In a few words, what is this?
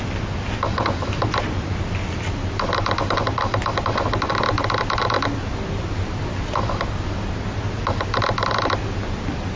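plastic film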